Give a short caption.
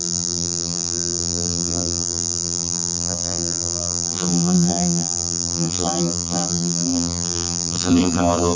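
Steady high-pitched drone of an insect chorus, unbroken throughout.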